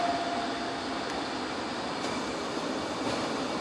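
Steady rushing background noise, like a fan or air handler running, with a steady mid-pitched tone that fades out about a second in.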